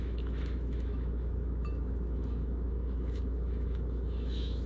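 Steady low hum, with a few faint soft clicks and light squishing as cooked lobster meat is pulled apart by hand and dropped into a creamy dressing in a bowl.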